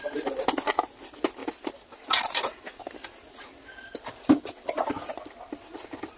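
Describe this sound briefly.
Knife sawing through the crust of a chocolate sponge cake on a cake turntable.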